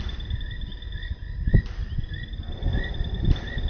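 Night insects calling steadily: a fast high trill that drops out for about a second midway, and a lower chirp repeated about three times a second. Irregular low thumps and rustling run underneath.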